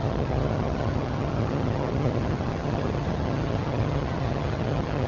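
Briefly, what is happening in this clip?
Ocean surf washing ashore: a steady rushing noise without separate breaking crashes.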